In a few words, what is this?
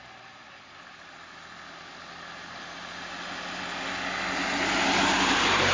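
truck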